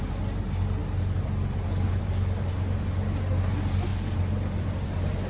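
Sightseeing boat's engine running steadily, a low even drone with a constant hum, heard from inside the passenger cabin.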